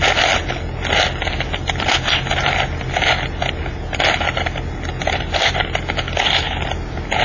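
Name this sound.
Rubik's cube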